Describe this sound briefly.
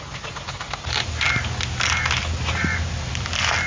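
A knife clicks against a steel plate and the thick pomelo rind is pulled and torn away by hand.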